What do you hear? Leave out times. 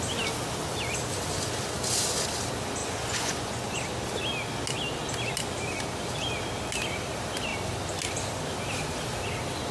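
A small bird chirps over and over in short, quick notes over a steady low background noise, with a few sharp clicks and taps in between.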